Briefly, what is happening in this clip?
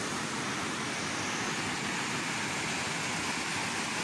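Rushing whitewater of a swollen river's rapids: a steady noise that grows gradually louder.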